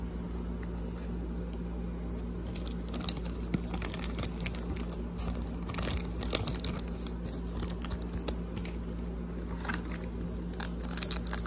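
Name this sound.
card pack wrapper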